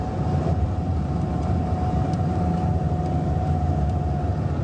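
Car cabin road and engine noise while cruising on a motorway: a dense low rumble with a thin steady whine over it.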